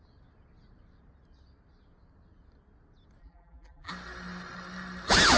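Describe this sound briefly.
FPV quadcopter's electric motors: after a long stretch of faint background with a few soft clicks.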